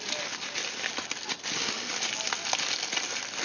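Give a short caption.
Bubble-wrap packet crinkling and crackling as it is handled and turned in the hand.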